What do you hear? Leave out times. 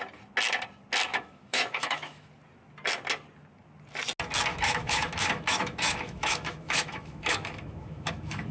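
Hand socket ratchet clicking as a bolt is run through the radiator's mounting bracket.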